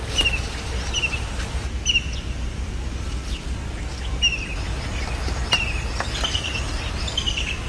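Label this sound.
bird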